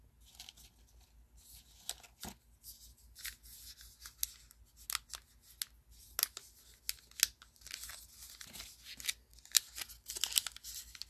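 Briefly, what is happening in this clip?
Plastic trading-card pack wrapper being torn open and crinkled by hand. It starts almost silent.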